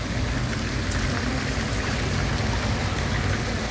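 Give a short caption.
Steady light rain falling on a wet paved street, an even hiss with a low rumble underneath.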